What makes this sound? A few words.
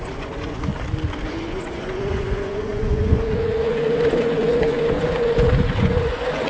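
electric bike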